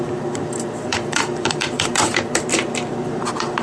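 Small plastic toy pieces being handled and set down on a hard tabletop: a run of irregular sharp clicks and taps starting about a second in, over a faint steady hum.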